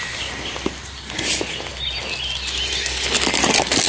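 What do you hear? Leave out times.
Close handling noises.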